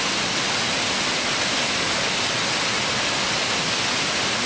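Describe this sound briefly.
Mountain creek cascading as white water through a narrow rock gorge: a loud, steady rushing with a strong hiss.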